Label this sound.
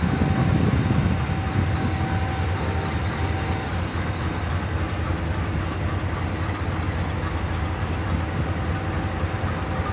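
diesel locomotive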